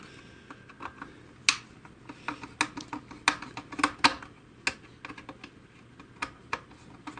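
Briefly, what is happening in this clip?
Irregular plastic clicks and taps from hands working a small wire connector and sensor module loose inside an opened robot vacuum's plastic chassis.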